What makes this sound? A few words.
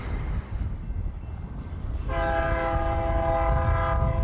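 freight train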